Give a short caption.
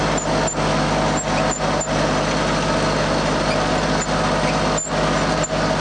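Hoover potato digger at work behind a tractor: a steady engine drone under continuous metallic clattering and rattling from the digger's chain bed as it lifts and sifts soil and potatoes.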